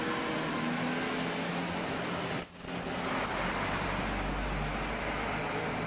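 Road traffic: motor vehicle engines running by, with a deeper low rumble coming in about halfway through.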